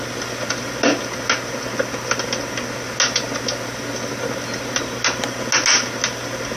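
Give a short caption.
Fire crackling.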